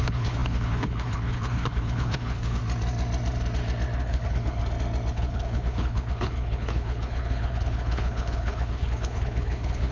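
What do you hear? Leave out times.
Polaris RMK snowmobile's two-stroke engine idling with a fast, steady pulse.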